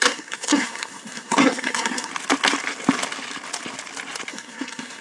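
Wire-mesh crab trap knocking and rattling against a plastic bucket as crabs are shaken out into it: a run of sharp knocks and clatters, the loudest about one and a half seconds in.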